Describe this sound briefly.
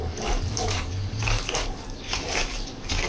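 Knife cutting along a large salmon's backbone.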